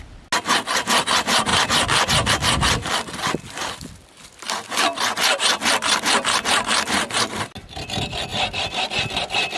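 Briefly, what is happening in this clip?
Hand saw cutting through a wooden pole in fast back-and-forth strokes. The sawing comes in several bouts.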